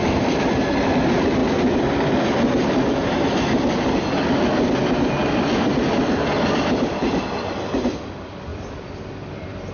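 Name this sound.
train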